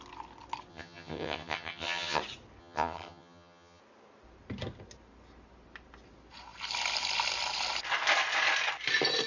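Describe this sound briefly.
Kitchen sounds of making an iced coffee.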